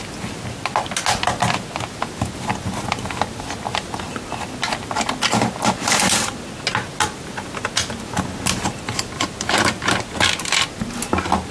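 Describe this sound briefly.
Small screwdriver working the screws out of a Casio VL-1's plastic case: scattered, irregular clicks and scrapes of metal on plastic as the case is handled.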